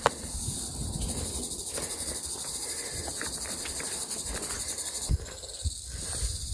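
Insects chirring in a steady, rapidly pulsing high-pitched chorus. A few low thumps sound underneath, two of them standing out near the end.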